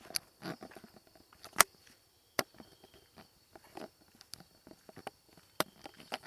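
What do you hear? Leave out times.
Irregular clicks, knocks and short rustles of footsteps and a hand-held camera being handled, with a faint steady high-pitched tone behind.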